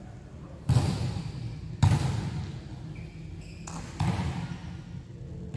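Volleyball impacts during practice: four sharp smacks a second or two apart, each trailing off in a long echo around a large indoor hall. The second smack is the loudest.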